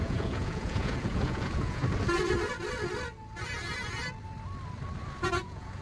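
Truck moving down a highway with steady road and wind noise. From about two and a half seconds in, a vehicle horn honks in several blasts with short gaps while overtaking another truck.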